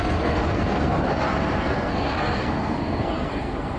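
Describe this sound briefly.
Helicopter flying low overhead.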